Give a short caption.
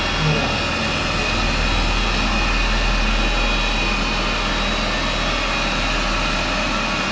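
Cordless electric dog clipper running steadily as it shaves through a poodle's long matted coat, a constant high hum over an airy hiss.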